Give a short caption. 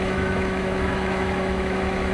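Steady electrical hum, two steady tones an octave apart, over a constant noisy background.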